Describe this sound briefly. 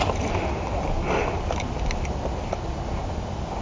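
A player's footsteps on dry dirt and gear rustling while moving on foot, over a low rumble of wind on the microphone.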